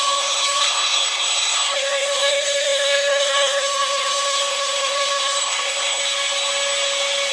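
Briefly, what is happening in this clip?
Trim router running with a steady, faint high whine while it cuts along a pool cue blank turning in a cue lathe.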